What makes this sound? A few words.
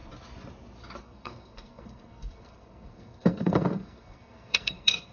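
saucepan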